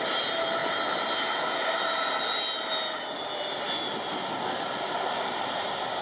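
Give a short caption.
Boeing 757-200's Rolls-Royce RB211 turbofan engines at takeoff thrust, heard from behind: a loud, steady rush of jet blast with whining engine tones that slide up and down.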